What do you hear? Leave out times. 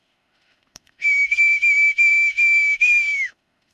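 High-pitched whistling.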